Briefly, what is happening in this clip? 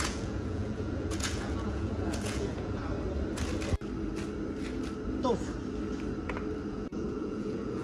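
Large-batch stew cooking in a giant wok: a steady low rumble, with repeated scrapes and clatters as a long metal shovel turns cabbage and glass-noodle sheets.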